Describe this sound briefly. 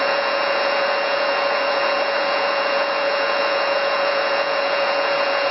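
Stainless-steel soya-protein food extruder running: a steady mechanical whir with a constant hum tone.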